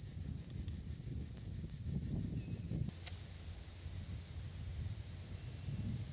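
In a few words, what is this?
insects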